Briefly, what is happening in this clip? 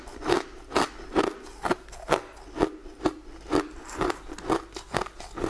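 Close-miked crunching and chewing of a mouthful of sweetened, coloured crushed ice.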